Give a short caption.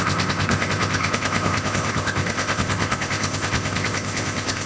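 An engine running steadily at an unchanging speed, with a fast, even pulse.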